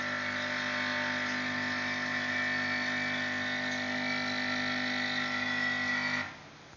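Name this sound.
machine hum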